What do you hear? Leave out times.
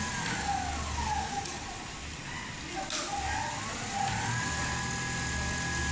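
Richpeace automatic CNC sewing machine running, its drive motors whining steadily.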